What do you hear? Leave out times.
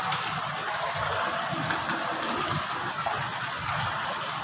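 Steady splashing and trickling of water in a fish pond.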